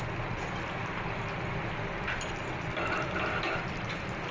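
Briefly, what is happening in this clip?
Hot mustard-seed and curry-leaf tempering poured into a pot of simmering bitter gourd curry. The thick curry bubbles steadily.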